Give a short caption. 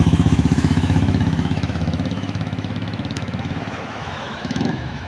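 Passing road traffic.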